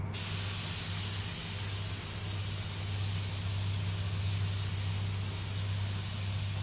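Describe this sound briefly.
Air spray gun hissing steadily as clearcoat is sprayed, over the steady low hum of the paint booth's fans.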